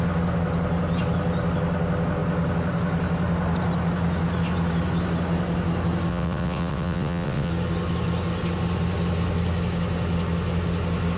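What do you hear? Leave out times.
Ford utility-body truck's engine idling: a steady low hum.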